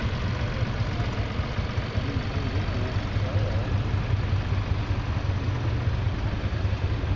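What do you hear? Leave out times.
Vintage farm tractor's engine running steadily as the tractor drives slowly past, with a strong, even low hum.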